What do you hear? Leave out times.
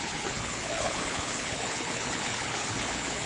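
Heavy rain and muddy floodwater rushing down a street together make a steady, even hiss that never lets up.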